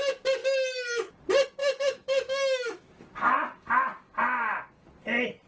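A quick run of short, buzzy, high squawks for about three seconds, then a string of low, gruff vocal grunts as a puppet character enters.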